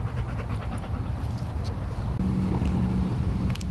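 Husky panting close to the microphone, in quick even breaths. A couple of sharp clicks come just before the end.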